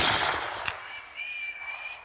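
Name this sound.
rifle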